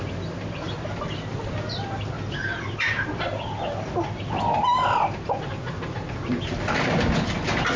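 Red junglefowl feeding in a flock: a sharp tap about a third of the way in, short clucking calls in the middle, and a flurry of wing flaps near the end.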